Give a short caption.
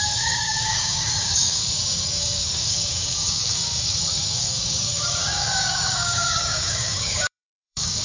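Roosters crowing, about six drawn-out calls spread through.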